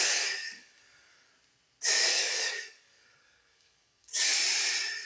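A man breathing out hard three times, about two seconds apart, with the effort of resistance-band squat repetitions.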